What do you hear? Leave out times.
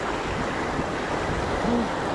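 Surf washing over a rocky reef shoreline: a steady rush of breaking and draining water, with wind on the microphone.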